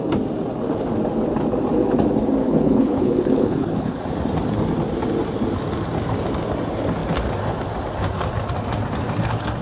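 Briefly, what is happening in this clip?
H0 model trains running on the layout: a steady rolling rumble of wheels and motors on the track.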